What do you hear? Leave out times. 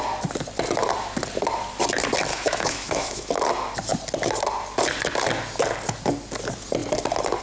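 Plastic speed-stacking cups clacking and clattering in quick, irregular bursts as a sport stacker runs through a full cycle of stacking and unstacking at record pace.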